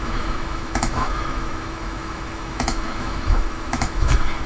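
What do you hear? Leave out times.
Irregular clicks and taps of a computer keyboard and mouse during work at a computer.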